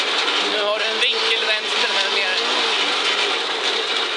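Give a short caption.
Audi Quattro Group B rally car's turbocharged five-cylinder engine heard from inside the cockpit at stage pace, its pitch rising and falling as it revs up and shifts through the gears. A few sharp knocks come through the body.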